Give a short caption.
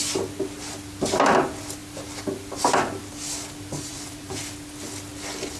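Spatula scraping and pushing a thick, crumbly mix of gram flour and semolina in ghee around a non-stick wok, in a few irregular strokes.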